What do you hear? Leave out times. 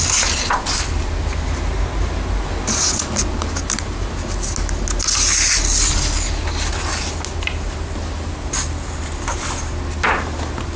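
Glossy comic-book pages being turned by hand, with a few short swishes and rustles of paper.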